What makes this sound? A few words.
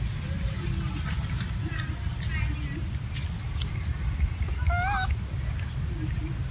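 monkey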